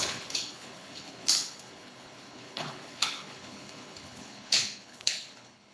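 Handling noise at a repair bench: about seven scattered sharp clicks and light knocks, the loudest about one and four and a half seconds in.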